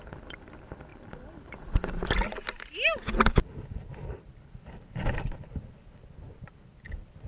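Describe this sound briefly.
Muffled water sloshing and gurgling around a camera dipped into shallow water, broken by a few louder splashy bursts.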